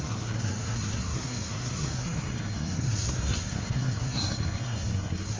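Steady low rumbling background noise with a thin, steady high-pitched whine over it.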